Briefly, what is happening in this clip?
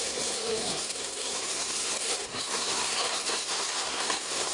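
Bissell upright vacuum cleaner running with a steady motor whine while it sucks up a pile of small, hard, colourful debris from a carpet, the pieces crackling and rattling up through the nozzle, with a few sharper clicks from larger bits.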